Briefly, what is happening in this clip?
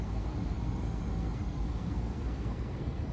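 Steady drone of a single-engine Cessna's piston engine and propeller heard from inside the cabin, with a deep rumble under a constant rush of air noise.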